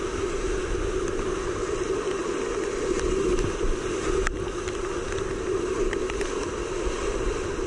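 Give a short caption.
Whitewater rapids of a high-running creek rushing steadily, with water splashing around a kayak as it is paddled downstream.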